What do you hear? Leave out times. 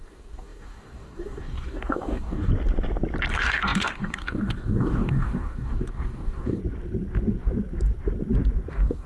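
Water moving against a GoPro's waterproof housing while it is held underwater: a low, muffled rumbling and sloshing.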